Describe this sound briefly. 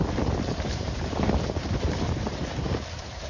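Fishing boat at sea: a steady rush of water spray and splashing with wind on the microphone over the low rumble of the boat, broken by irregular knocks as skipjack tuna are swung aboard onto the deck.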